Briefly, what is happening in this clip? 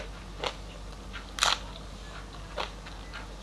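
A person eating close to the microphone.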